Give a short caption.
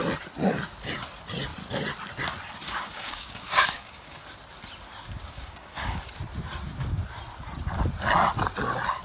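A German shorthaired pointer and an Irish wolfhound playing rough, with bursts of play barking and growling.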